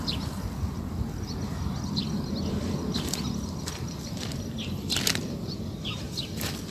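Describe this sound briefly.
Outdoor ambience: a low steady rumble with scattered short bird chirps and a few light clicks.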